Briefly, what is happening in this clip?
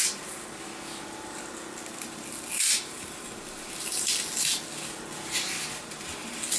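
Dry green floral foam being snapped and crumbled apart by hand along its pre-cut grid lines: a series of short, crisp crunches with quieter crumbling between.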